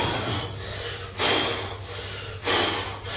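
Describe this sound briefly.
A weightlifter takes sharp, forceful breaths while holding the barbell in the front rack, bracing for the jerk.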